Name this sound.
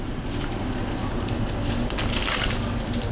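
plastic bag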